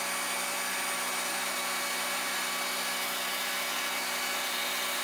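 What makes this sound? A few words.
CNC router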